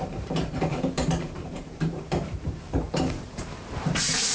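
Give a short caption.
Small sharp clicks and scrapes as a faucet aerator is handled and screwed back onto a bathroom faucet spout.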